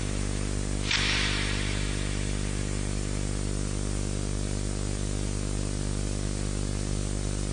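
Steady electrical mains hum with hiss on the soundtrack, and one short click about a second in.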